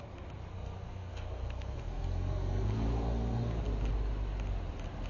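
A motor vehicle engine rumbling low, swelling louder from about one and a half seconds in and easing off again near the end, after a couple of sharp knocks at the start.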